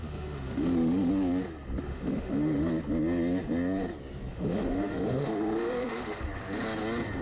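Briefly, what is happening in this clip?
Yamaha YZ250X two-stroke dirt bike engine under hard riding, revving up and falling back again and again as the throttle is opened and closed and gears change.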